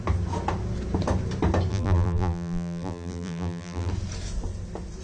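A spatula stirring thick, thickening cornflour halwa in a pan, with irregular soft taps and clicks against the pan.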